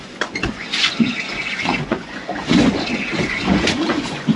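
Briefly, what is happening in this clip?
Water lapping and slapping against the hull of a drifting fishing boat, with scattered sharp knocks.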